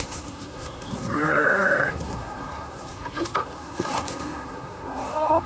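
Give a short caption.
A sheep bleating.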